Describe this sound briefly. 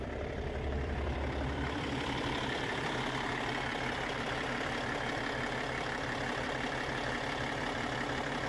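Heavy diesel truck engine running steadily, a Cummins ISX15 inline-six in a Peterbilt 367.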